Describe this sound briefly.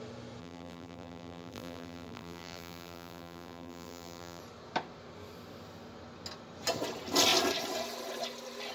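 A Briggs Conserver 3.5-gallon-per-flush toilet flushing. After a steady hum and a few clicks.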